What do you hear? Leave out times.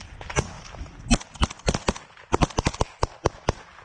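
Close small-arms rifle fire: single shots and rapid runs of several shots, with quieter shots between them, spread through the whole stretch.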